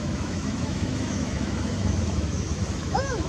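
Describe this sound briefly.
Indistinct voices of people talking in the background over a steady low rumble.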